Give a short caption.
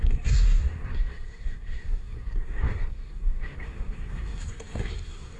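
Wind buffeting the microphone in gusts over shallow sea water.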